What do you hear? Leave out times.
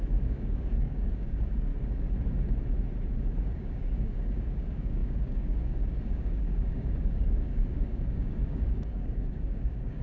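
Steady low rumble of a car driving at road speed: tyre, road and engine noise.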